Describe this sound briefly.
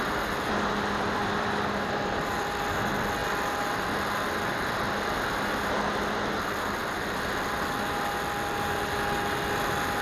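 A keychain camera's microphone picking up a steady rushing noise while carried aloft.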